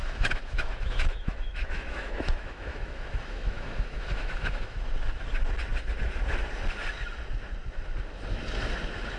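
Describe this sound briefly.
Strong wind buffeting the microphone over surf breaking and washing against rocks, a loud steady rumble and hiss.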